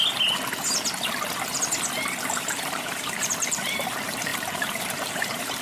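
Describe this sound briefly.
Water trickling steadily, with birds chirping in short runs of quick notes a few times; the chirps are the loudest sounds.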